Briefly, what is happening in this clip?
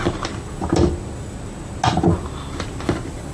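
Alligator clips and test leads being handled on a bench: a handful of light metal clicks and clacks as the clips are opened and snapped onto bulb-holder terminals.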